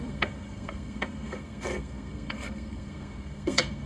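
Kitchen knife sawing through the firm, spongy flesh of a giant puffball mushroom: a dry rasping scrape with scattered small clicks, and a sharper click just before the end.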